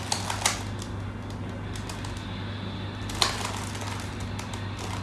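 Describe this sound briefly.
A 3x3 Rubik's cube being turned by hand during a speed solve: irregular plastic clicks and clacks of the layers turning.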